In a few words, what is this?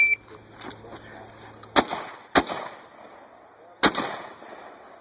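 shotgun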